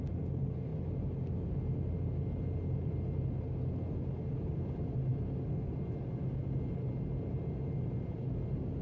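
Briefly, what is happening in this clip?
Steady cabin drone of a Boeing 717 in climb: its rear-mounted Rolls-Royce BR715 turbofans and airflow heard from inside the cabin.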